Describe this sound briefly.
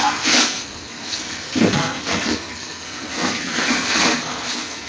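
Cooking utensil scraping and knocking in a pan of cooked spinach in irregular strokes, over a steady hiss.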